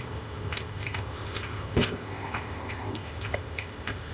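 Small irregular metal clicks and taps as fingers and tweezers work at the parts of a Commodore 1571 floppy drive's head mechanism, trying to lever a piece out, with one sharper click about two seconds in. A steady low hum runs underneath.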